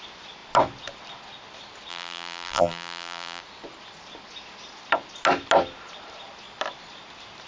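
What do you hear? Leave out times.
Hand tools cutting a notch into a log.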